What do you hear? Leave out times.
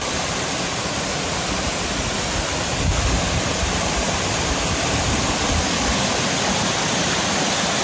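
Yamabiko Falls, a tall waterfall dropping down a rock cliff onto rocks, giving a steady rushing hiss of falling water.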